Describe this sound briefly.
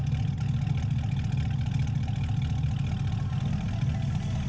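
Chevy Silverado pickup engine idling steadily, a low, even exhaust note from the tailpipe.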